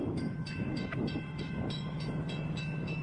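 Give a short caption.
Metra commuter train approaching a grade crossing and sounding its horn in the long-long-short-long crossing pattern, with the crossing bell ringing in quick even strokes.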